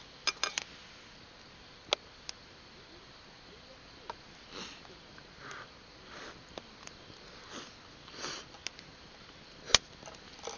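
Split-wood fire crackling in a small fire grill, with scattered sharp pops and clicks, the loudest near the end. Soft short rustling puffs come in between.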